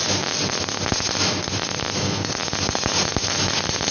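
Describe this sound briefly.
MAG (CO2-shielded MIG) welding arc on a steel corner joint. After a steady hum.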